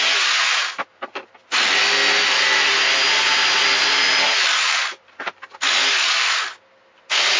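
Electric jigsaw cutting marine-grade plywood, run in bursts: it stops about half a second in, runs again for about three seconds, stops, runs briefly, pauses, and starts again near the end. A few short blips of the motor fall in the pauses.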